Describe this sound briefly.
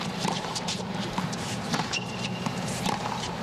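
Tennis rally on a hard court.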